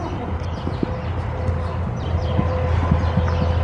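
Horse's hoofbeats on the soft dirt footing of an indoor arena, faint scattered thuds over a steady low rumble.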